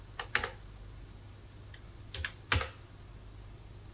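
Computer keyboard keystrokes in two short groups: a couple of keys about half a second in, then a few more between two and three seconds in.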